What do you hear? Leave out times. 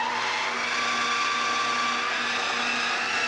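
Vectrax 20-inch variable-speed drill press starting up and running with a steady whine.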